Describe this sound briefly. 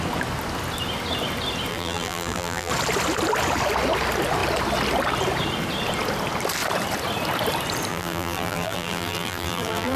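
Creek water running steadily around a wading angler.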